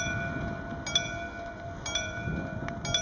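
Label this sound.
crossing bell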